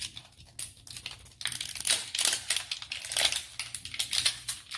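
Crinkly plastic wrapping being peeled off an L.O.L. Surprise ball: a few faint rustles at first, then dense crackling from about one and a half seconds in.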